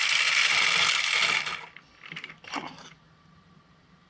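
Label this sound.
hand mixer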